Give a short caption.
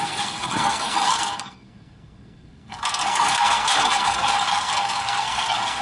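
Chain-and-rubber tread belts of a pedal-driven wheel-less bicycle scraping and rattling over pavement as it is ridden: a loud, harsh screech.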